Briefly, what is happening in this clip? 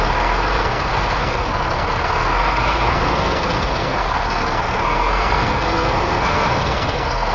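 International DT466E diesel engine of a 1998 International 4700 truck idling steadily, running smooth, with a steady whine over the low rumble. It now starts and runs after the missing quarter-inch check ball in the high-pressure oil pump's ferrule plug was replaced, which had caused a no-start.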